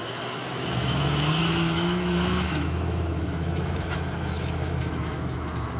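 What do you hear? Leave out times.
Jeep YJ's engine revving hard under load on a steep climb, in four long surges whose pitch rises and falls, with quieter lulls between them.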